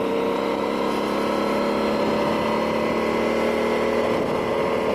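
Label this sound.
motorcycle engine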